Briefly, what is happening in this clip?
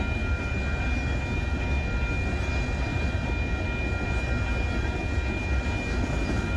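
Freight train of covered grain hopper cars rolling past at a grade crossing, a steady rumble of the cars going by. Several steady high-pitched ringing tones sound unbroken over the rumble.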